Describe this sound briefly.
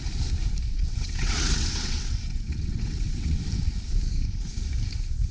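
Skis running on snow.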